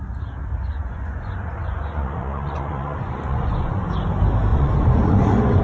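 A small bird chirping repeatedly, short high chirps about twice a second, over a low rumble that gets louder in the second half.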